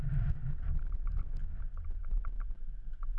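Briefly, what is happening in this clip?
Wind buffeting the microphone in a steady low rumble, with scattered sharp clicks and scrapes of trekking-pole tips and boots on snowy rock.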